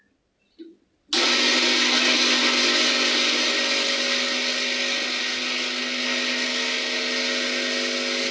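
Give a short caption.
Generic Ulka-type vibratory pump of an espresso machine buzzing steadily while pulling a shot of espresso.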